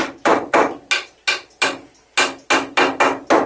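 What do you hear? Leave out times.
Pine block knocking against a glued biscuit joint in a wooden frame to drive it closed.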